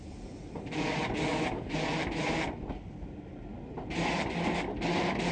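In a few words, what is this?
train wheels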